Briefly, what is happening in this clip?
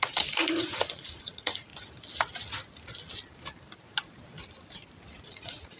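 Clear plastic packaging crinkling and tearing as it is opened by hand, in irregular bursts of crackles.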